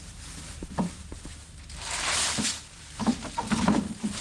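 Live lala clams being tipped from a plastic basket into a plastic bag. A few sharp shell clicks come first, then a rushing rustle of the bag about two seconds in, then a run of shells clattering near the end.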